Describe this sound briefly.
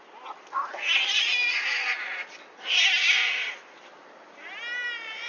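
Two domestic cats fighting.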